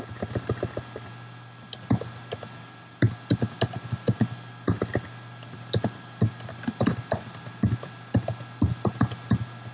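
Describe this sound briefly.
Typing on a computer keyboard: irregular key clicks.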